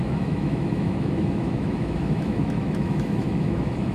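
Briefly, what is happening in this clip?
Airbus A321's CFM56 engines at taxi power, heard from inside the cabin as a steady low rumble.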